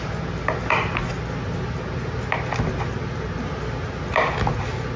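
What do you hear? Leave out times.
Kitchen knife knocking on a wooden cutting board as it slices through a rolled log of crescent dough.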